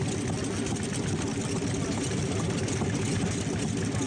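Vintage Sato-type hot-bulb stationary engine running steadily on light oil, a dense, even stream of firing pulses with no change in speed.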